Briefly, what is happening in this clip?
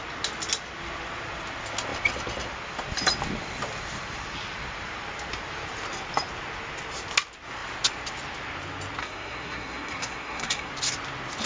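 Scattered light metallic clinks and taps from the engine hoist's chain and hook and the hanging engine as it is lowered and guided into the engine bay.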